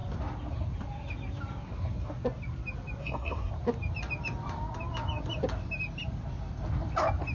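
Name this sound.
rooster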